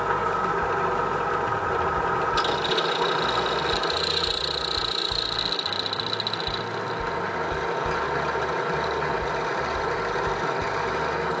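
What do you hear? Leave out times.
Drill press motor running steadily while its bit drills out the rivet in a die-cast toy car's base.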